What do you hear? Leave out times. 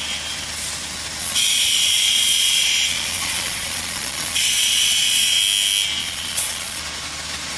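Concrete block plant machinery running: a steady low hum.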